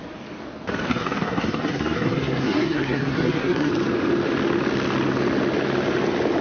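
Aircraft engine noise from a light propeller plane and a helicopter on the airfield: a steady drone with a held low hum, starting abruptly about half a second in.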